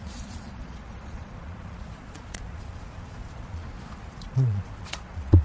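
Hands picking wood sorrel leaves from the forest floor: quiet rustles and a few sharp ticks, over a low steady rumble.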